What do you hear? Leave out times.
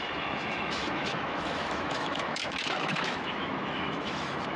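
Chef's knife cutting bell peppers.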